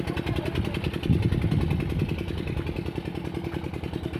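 Single-cylinder diesel 'peter' engine running steadily with a rapid, even firing beat while it pumps well water into an irrigation channel, growing a little fainter near the end.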